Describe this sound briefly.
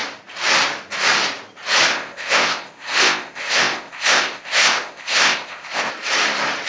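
A large 3D-printed fabric of interlocking plastic links is pushed and pulled by hand across a table.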